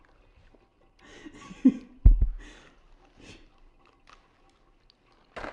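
A person biting into and chewing a whole fried, coated squirrel, in a few short noisy bursts. A single heavy low thump about two seconds in is the loudest sound.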